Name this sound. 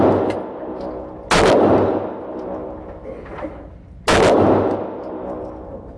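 pistol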